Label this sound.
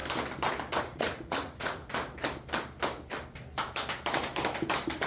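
clapping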